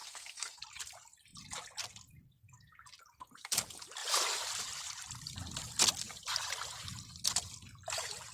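Sea water splashing and dripping in irregular bursts as a wet fishing hand line is pulled in hand over hand with a fish on it.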